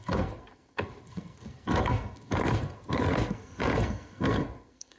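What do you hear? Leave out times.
Cast-iron bench vise being cranked to press a new trunnion bearing into an LS rocker arm: quiet handling clicks.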